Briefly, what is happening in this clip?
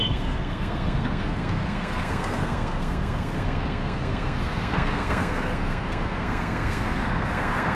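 City road traffic: a steady rush of passing cars.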